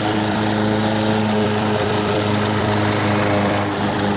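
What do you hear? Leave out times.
Honda HR194 push mower's engine running steadily at cutting speed while mowing grass.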